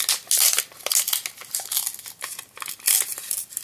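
Plastic-foil wrapper of a Magic: The Gathering Unhinged booster pack crinkling and tearing as it is opened by hand, in irregular sharp crackles, loudest about half a second in and again about three seconds in.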